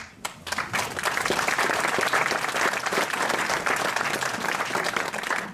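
Audience applauding: a few scattered claps that quickly build into steady applause, then die away near the end.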